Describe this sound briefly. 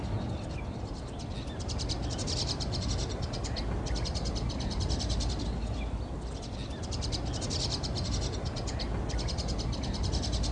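Outdoor nature ambience: small animals chirp and trill in quick pulsing runs again and again, over a steady low rumble.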